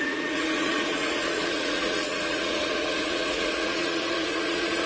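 Sonali Crown 500-watt mixer grinder motor running empty with no jar fitted: it spins up at the start, then holds a steady whine. Near the end it slows briefly as the speed knob is turned and picks up again.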